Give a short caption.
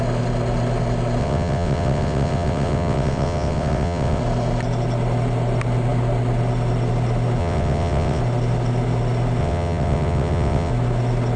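Drill press motor running steadily with a constant hum, spinning a plastic pinewood derby wheel while a hand tool is held against the wheel to shave it thinner.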